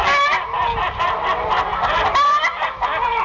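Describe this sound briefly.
Several chickens clucking and squawking continuously, their calls overlapping, with a few louder squawks standing out.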